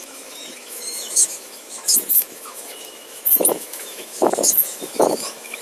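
Small splashes and drips of water as handfuls of washed drumstick leaves are lifted by hand out of a steel bowl of water, with three short splashes in the second half. Faint bird chirps sound in the background early on.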